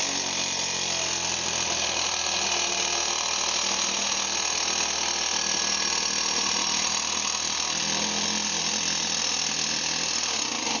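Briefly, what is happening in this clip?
Jigsaw with a Bosch T123X progressive-tooth metal blade sawing through 1/8-inch bronze sheet: a steady, harsh machine buzz.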